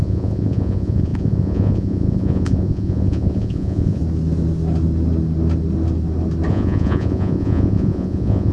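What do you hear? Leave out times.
A Gerhard Müller four-seat monocable gondola cabin running along the haul rope, a steady low rumble and hum.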